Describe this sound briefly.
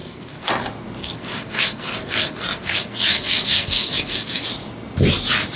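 Palms rolling a piece of milk-bread dough back and forth on a countertop: a run of quick, rhythmic rubbing strokes.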